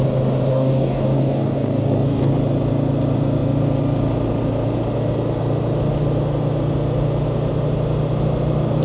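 Land Rover Discovery 2 Td5's five-cylinder turbodiesel running steadily while the vehicle drives along, with road noise. The engine is freshly remapped, and the driver feels it is not pulling as hard as it should.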